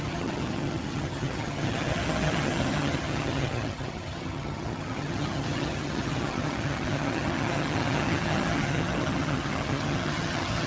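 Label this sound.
ocean waves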